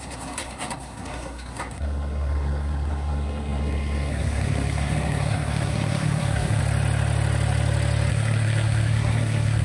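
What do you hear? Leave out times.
DongFeng 244 mini tractor's three-cylinder diesel running under load, driving a rotary tiller through ploughed virgin ground, with many scattered knocks and clatters.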